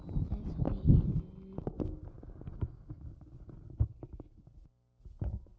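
Irregular knocks, bumps and footsteps on a wooden stage, loudest about a second in and thinning out, with one more thump near the end: the stage being reset between scenes.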